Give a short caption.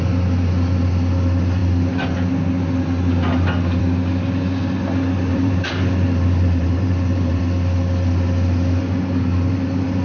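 Komatsu hydraulic excavator's diesel engine running steadily under load while it digs and heaps wet mud.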